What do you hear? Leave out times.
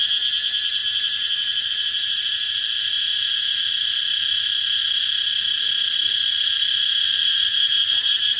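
Cicada singing: a continuous, steady, high-pitched buzz.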